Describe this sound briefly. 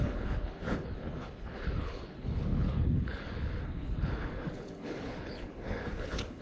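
A hiker's footsteps on a dirt and rock trail with rustling and handling noise, in uneven bursts with irregular thumps and low rumbles.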